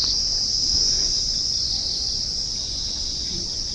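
Steady high-pitched insect chorus, swelling and easing slightly.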